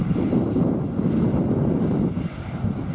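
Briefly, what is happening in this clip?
Yenisei 1200-1 combine harvester running while harvesting, its diesel engine and threshing machinery making a continuous droning mechanical noise.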